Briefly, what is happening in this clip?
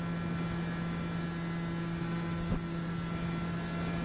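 Motor and propeller of an FPV fixed-wing RC plane heard from its onboard camera: a steady buzzing whine over air rush.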